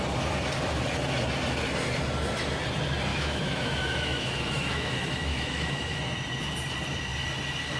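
Bombardier Toronto Rocket subway train pulling into the station and slowing: a low wheel rumble that fades as it slows, with a steady high whine coming in about two and a half seconds in.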